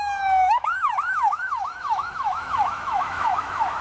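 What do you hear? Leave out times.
Emergency vehicle sirens on passing fire engines and an ambulance. A rapid yelp warbles throughout.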